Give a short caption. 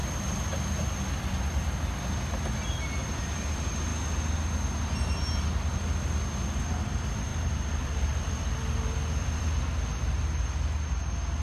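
Diesel engines of heavy earthmoving machinery, a tipper dump truck and excavators, running with a steady low rumble.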